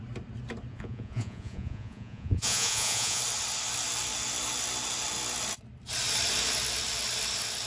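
Cordless power ratchet running on a fastener at the turbocharger. It whirs steadily for about three seconds, stops briefly, then runs again for about two seconds, after a few faint handling clicks.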